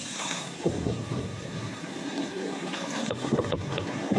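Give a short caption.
Paddle moving through the water beside an inflatable paddle board.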